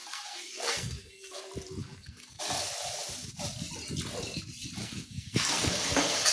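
Kitchen tap running into a stainless steel sink while plates are rinsed under it by hand, the water splashing off them. The flow and splashing come and go in strength.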